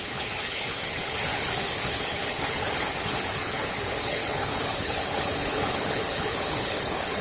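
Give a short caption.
CFR class 47 electric locomotive moving off slowly, its equipment running with a steady hum and a whining tone that rises a little.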